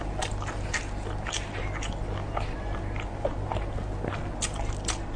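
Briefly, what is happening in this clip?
Close-miked biting and chewing of a crispy deep-fried roll: an irregular run of sharp crunches and wet mouth clicks over a steady low hum.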